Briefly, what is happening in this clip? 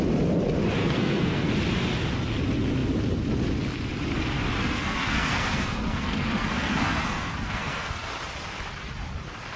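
Wind buffeting a skier's camera microphone during a fast run down groomed corduroy, with the hiss of skis carving firm snow in repeated turns.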